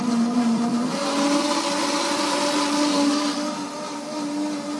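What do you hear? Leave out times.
Waring Xtreme Hi-Power commercial blender running on high, blending a fruit smoothie inside its clear sound enclosure.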